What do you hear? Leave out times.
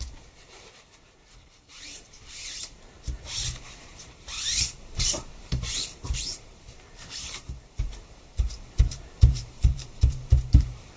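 A folded cotton cloth and hand rubbing quickly back and forth over paper on a plastic sheet, burnishing an oil-paint monoprint. The scrubbing strokes come in runs.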